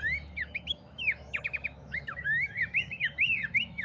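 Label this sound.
babbler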